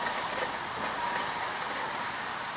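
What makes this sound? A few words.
road traffic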